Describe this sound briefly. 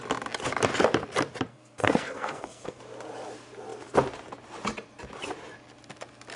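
Clear plastic blister packaging being handled and pulled open: irregular crinkling and crackling with sharp clicks, over a steady low hum.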